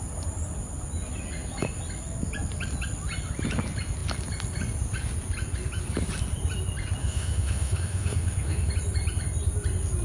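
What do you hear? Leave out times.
Outdoor garden ambience: a steady, high-pitched insect drone throughout.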